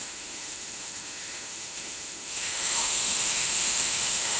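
Tomato chicken curry simmering in an open pan, a steady sizzling hiss that gets louder about halfway through.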